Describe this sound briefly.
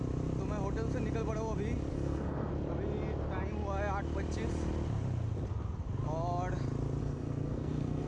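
Motorcycle engine running under way as the bike rides along a road, its pitch shifting as it accelerates and changes gear.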